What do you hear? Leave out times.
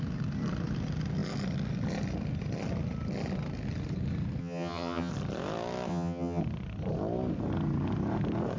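Can-Am 1000R ATV's V-twin engine revving up and down again and again under load as it churns through deep mud and water.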